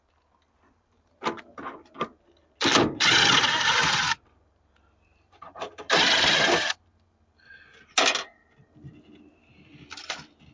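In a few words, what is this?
cordless drill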